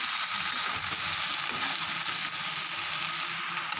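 Macaroni with tomatoes and peas sizzling in a steel pan, with a ladle stirring and scraping through it.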